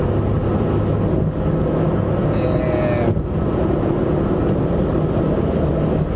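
Car cabin noise while driving on a highway: a steady engine hum with tyre and road noise, heard from inside the car.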